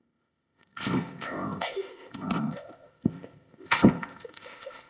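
A dog snapping at a sausage that pops up from the holes of a wooden game board: short knocks and clacks of jaws and wood, the loudest about four seconds in, after a second of silence.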